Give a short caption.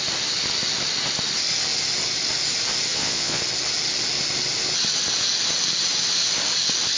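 Handheld angle grinder with a sanding disc grinding down a translucent pink hammer head.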